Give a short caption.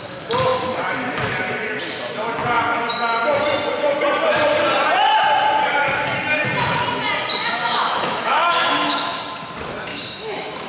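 Gym sound of a basketball game: a ball bouncing on the hardwood court among the calls and chatter of players and spectators, echoing in the large hall.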